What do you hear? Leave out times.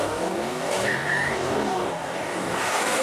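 Supercar engines accelerating hard.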